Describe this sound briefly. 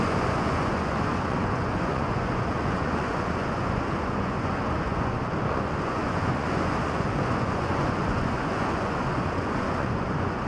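Steady loud rush of airflow over the microphone of a camera mounted under the wing of a radio-controlled model aircraft in flight, with no motor heard.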